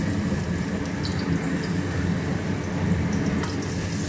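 Minced garlic sizzling steadily in hot oil in a nonstick wok.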